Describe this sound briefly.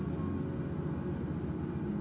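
Log truck's diesel engine running steadily at low revs while the truck moves and manoeuvres its log trailer.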